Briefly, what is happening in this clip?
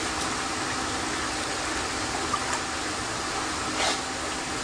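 Water sloshing and splashing as a koi is handled and turned on its side in a shallow tub.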